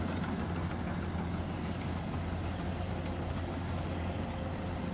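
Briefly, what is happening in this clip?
Kubota DC-105X combine harvester running steadily while cutting and threshing rice: a deep, even engine hum with a thin steady whine from the machinery over it.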